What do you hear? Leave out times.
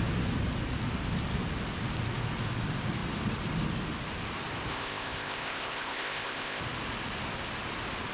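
Heavy rain pouring steadily.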